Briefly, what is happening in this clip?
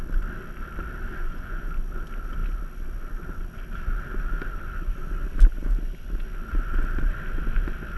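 Mountain bike riding fast down a dirt singletrack: wind buffeting the microphone over a continuous rumble and rattle of tyres and bike on the trail, with frequent knocks from bumps. A high buzz comes and goes.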